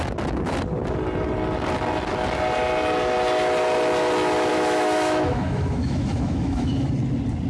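Diesel freight locomotive sounding its air horn in one long chord, which cuts off suddenly about five and a half seconds in, over the steady rumble of its engine as it rolls through a grade crossing and passes close by.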